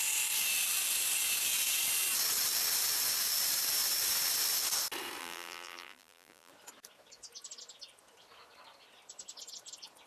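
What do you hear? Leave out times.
Electric grinder spinning a buffing wheel while a 5160 spring-steel knife blade is polished against it: a loud, steady whine over a hiss.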